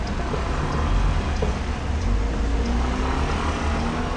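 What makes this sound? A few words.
traffic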